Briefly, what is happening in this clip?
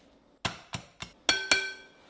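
Wire balloon whisk beating a butter and egg mixture in a glass mixing bowl.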